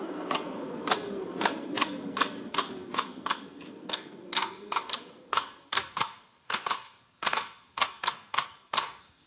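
Hammer blows driving nails: about twenty sharp strikes at an uneven pace of two or three a second, over a low drone that fades out around the middle.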